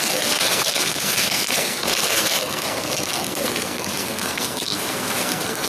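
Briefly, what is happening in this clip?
Dry fallen leaves crackling and rustling under moving monkeys.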